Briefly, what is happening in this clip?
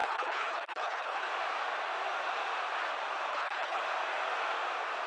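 A steady, even rushing noise with no distinct sounds in it.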